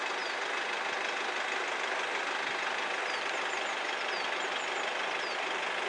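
Steady outdoor background noise with no rise or fall, scattered with a few faint, short, high chirps.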